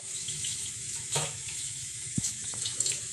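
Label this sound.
water tap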